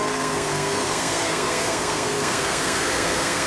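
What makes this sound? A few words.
pulling tractor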